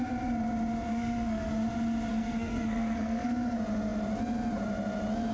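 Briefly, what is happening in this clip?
FPV quadcopter's brushless motors and propellers whining, the pitch following the throttle.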